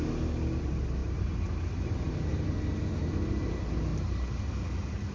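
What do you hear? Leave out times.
Auto-rickshaw engine running and road noise heard from the passenger seat of the open-sided cab in traffic, the engine note rising and falling several times with the throttle.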